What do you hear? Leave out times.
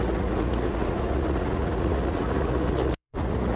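Steady low rumble of a motorcycle riding slowly, its engine and road noise heard from the bike-mounted camera.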